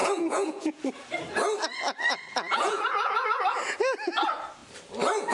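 A man and a woman imitating dogs with their voices, trading barks, yelps and whines back and forth, with a quick run of short yelps about three and a half seconds in.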